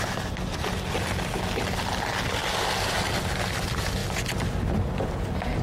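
Dry stuffing mix shaken from its bag over a casserole: a faint rustle and patter of crumbs, swelling in the middle, with a few light ticks and the crinkle of the bag.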